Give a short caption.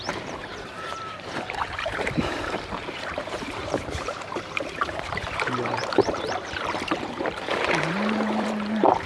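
Water lapping against a small fishing boat while a fishing net is handled and paid out over the side.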